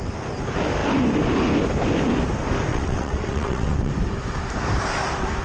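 Wind buffeting a helmet-mounted action camera's microphone on a fast bicycle descent at about 25 mph: a loud, steady rush of wind noise, heaviest in the low end.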